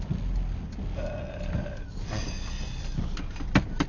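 Car engine and road noise heard from inside the cabin while driving, a steady low rumble. A brief held tone comes about a second in, and a sharp click just before the end.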